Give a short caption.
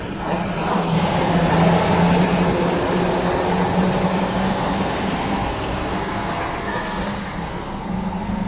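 Heavy trucks towing flatbed trailers passing on a wet road: a steady low engine drone with tyre and road noise, heard from inside a car.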